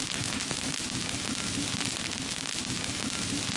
Vinyl Dust 001
turntable, dust, static, hiss, noise, crackle, Vinyl